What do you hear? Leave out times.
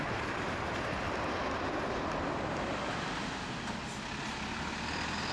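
Singapore Airlines Airbus A380's four Rolls-Royce Trent 900 jet engines, loud as the airliner passes low on final approach.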